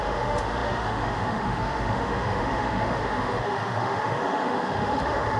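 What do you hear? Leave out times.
A steady mechanical hum with a thin, steady tone above it, like a fan or air-handling unit running; the soldering itself makes no distinct sound.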